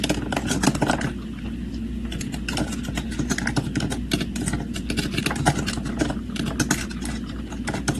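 Typing on a keyboard attached to an iPad: a run of faint, irregular key clicks as a note is typed out.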